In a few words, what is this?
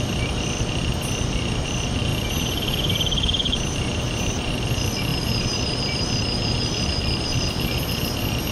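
cricket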